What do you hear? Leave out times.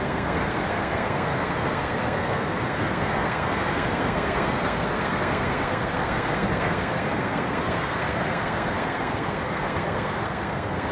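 Air rushing over the onboard camera of a Phoenix 2400 RC motor glider in flight.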